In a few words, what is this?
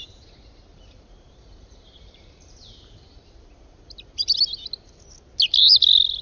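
bird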